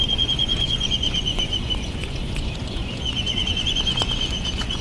United States Minor Outlying Islands - Midway Atoll soundscape ...
Midway Atoll soundscape ... Sand Island ... birds calls from laysan albatross ... bonin petrel ... white tern ... distant black-footed albatross ... and cricket ... open lavalier mics on mini tripod ... background noise and some wind blast ... petrels calling so still not yet light ...